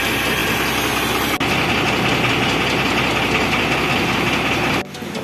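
Diesel truck engine idling steadily, with a brief break about a second in; the engine sound cuts off abruptly near the end.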